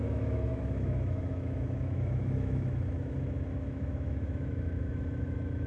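2009 Orion VII Next Generation hybrid bus running, its drivetrain hum holding fairly steady in several tones. A thin high whine joins about four and a half seconds in.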